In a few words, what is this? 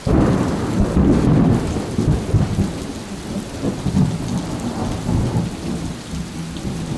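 thunderstorm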